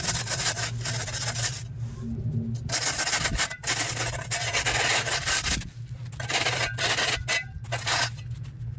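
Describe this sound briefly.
Repeated scraping strokes of a long-handled hand tool against a concrete walkway as overgrown grass and dirt are cleared from its edge, each stroke a rasping burst with short breaks between. A steady low hum runs underneath.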